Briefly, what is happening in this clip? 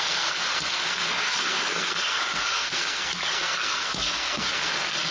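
Minced garlic and green onion sizzling in hot oil in a large metal wok, stirred with a metal spatula that knocks and scrapes against the pan now and then.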